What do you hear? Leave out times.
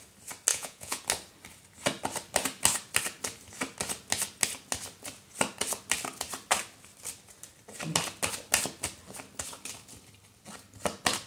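A deck of tarot cards shuffled by hand: a quick, continuous run of soft card slaps and flicks.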